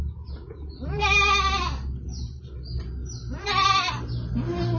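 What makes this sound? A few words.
goat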